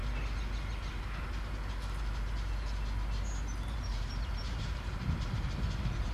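Distant EMD SD50 diesel locomotive approaching, its 16-cylinder prime mover a steady low drone that grows louder near the end.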